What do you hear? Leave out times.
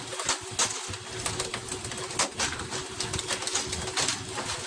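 Fishing boat at sea during pole-and-line tuna fishing: a steady engine hum under rushing spray, with frequent sharp knocks and slaps as hooked fish land on the deck.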